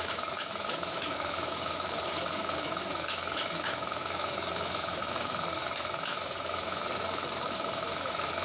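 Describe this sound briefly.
Wood lathe running steadily with a constant motor hum while a hand-held chisel cuts into a spinning wooden spindle.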